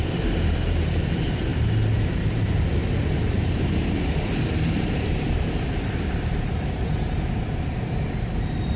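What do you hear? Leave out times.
Steady low outdoor background rumble with a faint steady hum, broken by a few short, high rising bird chirps.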